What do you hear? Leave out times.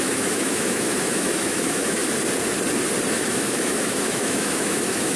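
Fast, shallow river water rushing over boulders: a steady, even rush with no breaks.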